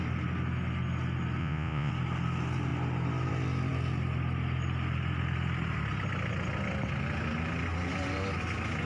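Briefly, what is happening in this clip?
A vehicle engine running steadily close by, with other vehicles passing on the road.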